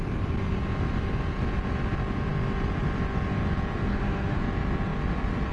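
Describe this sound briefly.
Ducati 959 Panigale's L-twin engine running hard at road speed under heavy wind rush on the camera.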